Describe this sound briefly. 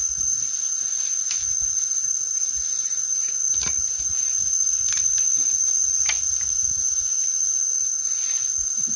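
Young mountain gorillas shuffling and tumbling through grass, making soft rustles and thumps, over a steady high-pitched insect drone from the forest.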